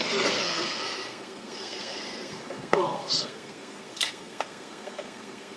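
A long, breathy exhale and a shorter, fainter second breath, then a few faint clicks and crinkles from fingernails picking at the edge of an adhesive second-skin film laid over a fresh tattoo.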